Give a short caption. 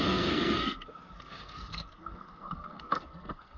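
A scuba diver's breathing heard underwater.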